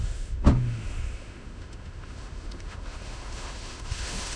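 Wind buffeting the microphone, with a single sharp clunk about a second in as a BMW 330i saloon's boot lid is opened, then plastic carrier bags rustling near the end as they are set into the boot.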